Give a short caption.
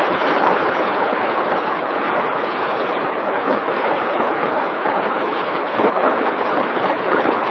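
Steady rush of wind over the camera and tyre noise from a bicycle descending fast on asphalt, with a faint steady hum underneath.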